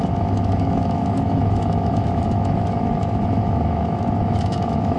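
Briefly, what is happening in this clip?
Inside the cabin of a 2007 MCI D4500CL coach under way, its Caterpillar C13 diesel engine running with a steady low drone and a high steady whine.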